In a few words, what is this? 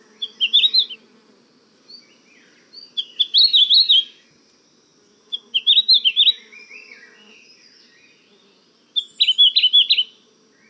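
bird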